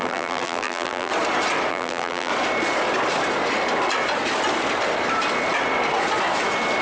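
Heavy chain conveyor running: a steady, dense metallic clatter of chain links, with a faint high steady whine behind it.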